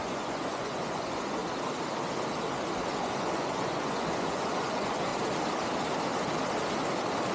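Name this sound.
noise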